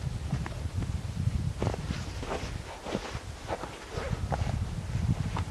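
Footsteps and shuffling in snow close to the microphone: irregular soft crunches over a low rumble.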